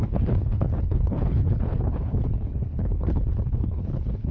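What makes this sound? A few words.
wind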